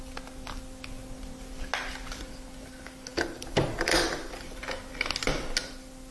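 Clicks and knocks of a magnetic LED grille light fixture being handled and snapped onto its magnetic track, the loudest snap just past the middle, over a faint steady hum.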